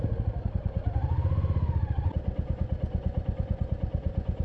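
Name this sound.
motorcycle engine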